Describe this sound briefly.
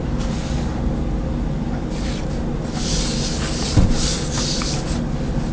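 Fine-tip pen drawing straight lines on paper along a plastic ruler: a couple of short scratchy strokes.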